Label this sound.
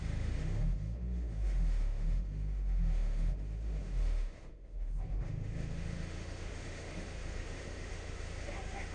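car engine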